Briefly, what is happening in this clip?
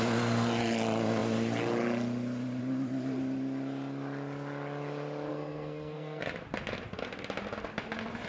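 Rally car engines at full throttle on a stage, the engine note climbing and dropping sharply with each gear change and lift.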